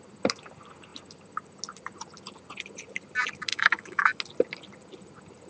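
Red fox chewing food, an irregular run of soft crunches and clicks that comes thickest about halfway through.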